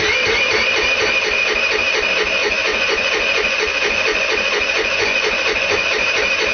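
A 50 cc 139QMB four-stroke scooter engine being cranked over continuously with a compression gauge in the spark-plug hole, so it turns in a fast even pulsing rhythm without firing. This is a compression test: the gauge gets no higher than about 8, which is low for an engine already suspected of worn piston rings.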